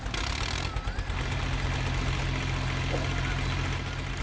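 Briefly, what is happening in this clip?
Tractor engine running with a steady, rapid chugging idle, dubbed over the toy tractor.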